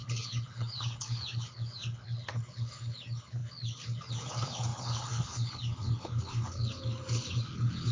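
A bird chirping over and over in short falling chirps, about three a second, over a low throbbing hum.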